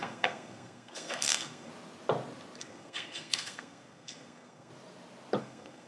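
Metal tools and parts clicking, clinking and knocking while being handled: a quick run of clicks at the start, scattered clinks through the middle and two separate knocks near the end.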